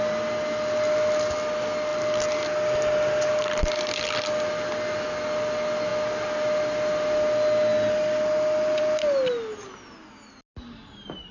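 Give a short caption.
Red Shark upright vacuum cleaner running steadily over carpet.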